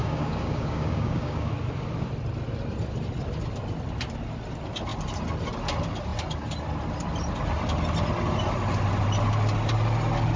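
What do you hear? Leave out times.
Vehicle engine running and the body rattling while driving slowly over a rough dirt track, heard from inside the cab, with frequent small knocks and clicks from the bumpy ride.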